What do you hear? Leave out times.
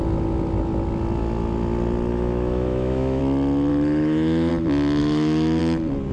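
Kawasaki KX450F's single-cylinder four-stroke engine running hard at track speed, with wind rushing over the microphone.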